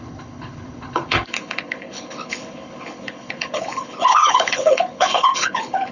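Light clicks and clatter of makeup bottles and containers being handled on a stone bathroom countertop, with a sharper knock about one and a half seconds in and busier handling noise past the middle.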